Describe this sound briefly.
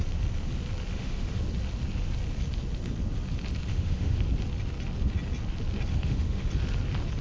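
Wind buffeting the microphone: a steady low rumble with faint scattered ticks.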